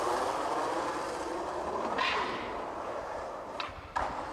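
Skateboard wheels rolling on asphalt, a steady rolling noise that slowly fades, with a short rougher patch about two seconds in and two sharp clacks near the end.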